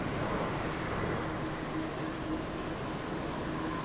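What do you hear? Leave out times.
Jet engines of a Japan Airlines Boeing 777 rolling along the runway.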